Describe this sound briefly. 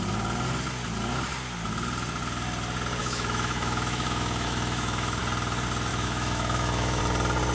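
Toyohama TH950 small two-stroke gasoline generator catching on a pull of the recoil starter.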